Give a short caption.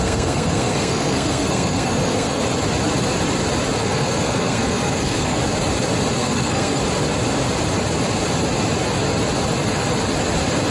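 Wide, low waterfall pouring over a rock ledge into a river pool.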